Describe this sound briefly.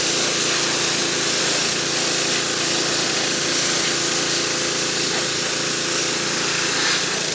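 Pressure washer running steadily: a constant motor-and-pump drone under the loud hiss of the high-pressure water jet spraying down a dirt bike.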